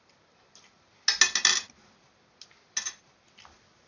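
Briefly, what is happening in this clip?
Small metal rings clinking as they are set down on a ceramic washbasin.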